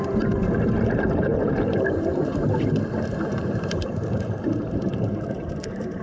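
Underwater ambience recorded on the dive camera: a steady water noise sitting mostly low in pitch, with scattered sharp clicks, fading out near the end.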